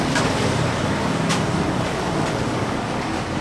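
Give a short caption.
Steady street traffic noise of passing vehicles.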